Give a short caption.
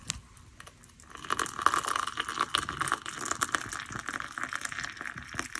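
Water pouring in a stream from a stainless steel Cuisinart electric kettle into a ceramic mug of steeping tea, splashing steadily.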